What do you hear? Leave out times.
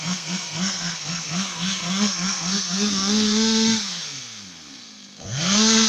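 Two-stroke chainsaw revving up and down in repeated bursts, with stretches held at a steady speed while cutting, as branches are taken off a felled spruce.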